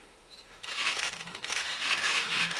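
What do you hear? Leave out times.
Rustling and crinkling close to the microphone in irregular bursts.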